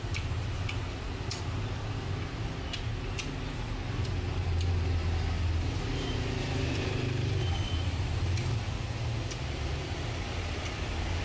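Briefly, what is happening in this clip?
Steady low background rumble with a few faint clicks scattered through it.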